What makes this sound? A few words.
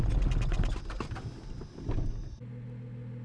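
aircraft engine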